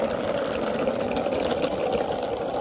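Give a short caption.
Longboard wheels rolling fast over rough, cracked asphalt: a loud, steady rolling drone with a hissy top.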